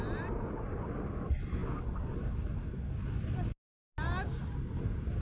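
Wind rushing over a helmet- or bar-mounted action camera's microphone during a parasail flight: a loud, uneven low rumble, with a brief cut to silence about three seconds in.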